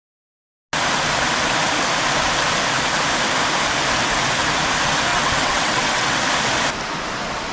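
Steady rush of stream water, cutting in abruptly about a second in after dead silence and dropping a little in level near the end.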